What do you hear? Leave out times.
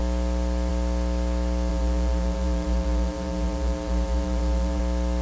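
Steady electrical mains hum with a faint buzz of overtones.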